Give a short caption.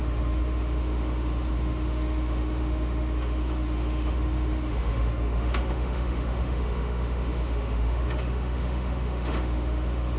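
JCB 3DX backhoe loader's diesel engine running steadily as the backhoe digs and swings mud, with a few short knocks scattered through.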